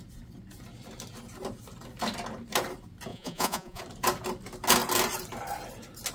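Irregular clicks, taps and rustling of cables and connectors being handled inside a steel computer tower case. The clicks come thicker from about one and a half seconds in.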